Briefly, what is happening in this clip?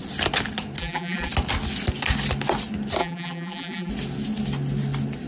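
Thoth tarot deck being shuffled by hand: quick, irregular snaps and clicks of the card edges, over a faint steady low hum.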